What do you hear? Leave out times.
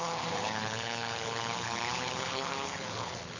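Several demolition derby cars' engines revving hard together, their pitch rising and falling continually as the drivers race and spin around the arena.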